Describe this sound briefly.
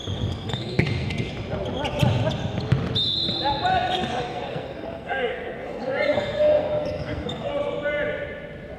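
Basketball being bounced on a hardwood gym floor, with indistinct voices of players and onlookers calling out, echoing in a large hall.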